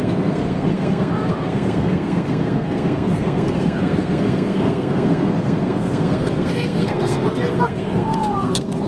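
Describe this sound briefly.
Passenger aircraft cabin noise: a steady low drone with a murmur of voices.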